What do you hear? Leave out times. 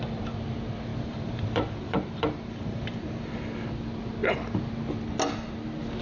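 Scattered sharp clicks and knocks of hand tools on a metal scooter wheel as a new rubber valve stem is levered through the wheel's valve hole.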